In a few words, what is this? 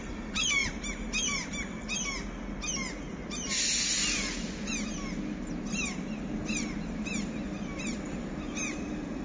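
bird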